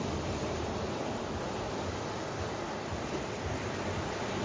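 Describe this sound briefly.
Small ocean waves breaking and washing up a sandy beach: a steady rush of surf that swells and eases slowly.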